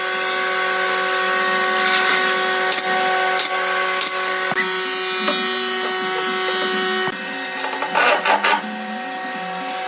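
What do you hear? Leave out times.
Cordless Makita impact driver driving screws into pine in short bursts.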